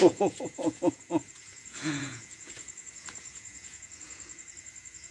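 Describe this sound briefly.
Stray dog giving a quick run of about eight short yelping whimpers, each falling in pitch.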